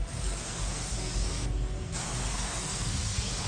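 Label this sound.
spray gun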